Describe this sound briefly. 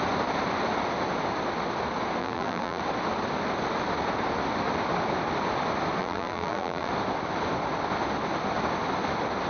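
Steady rush of wind and road noise on the microphone of a camera riding along on a moving vehicle.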